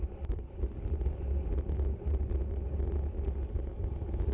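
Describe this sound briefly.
Steady wind buffeting on a microphone carried at racing speed in a bicycle criterium, deep and rushing.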